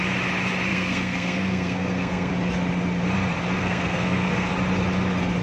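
Hino AK3HR Ranger bus's diesel engine running at a steady cruise, heard from inside the cabin over a constant road and tyre noise.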